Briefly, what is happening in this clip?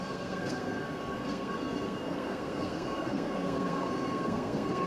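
Adelaide Metro 4000-class electric multiple unit running through the station. A steady high whine and running noise build up.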